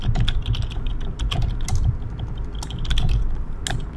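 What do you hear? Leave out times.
Typing on a computer keyboard: a run of quick key clicks at an uneven pace.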